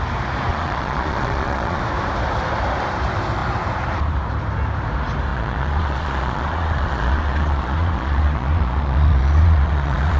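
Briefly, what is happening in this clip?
Highway traffic with heavy diesel trucks passing.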